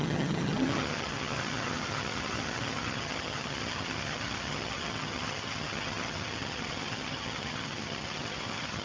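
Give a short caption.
Open-header V8 engine of a drag racing car running at low speed, with a steady deep note.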